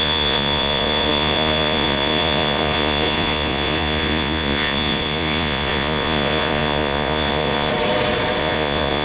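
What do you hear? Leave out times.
Boxcars and hopper cars of a CSX mixed freight train rolling past close by: a steady, loud rumble of steel wheels on rail.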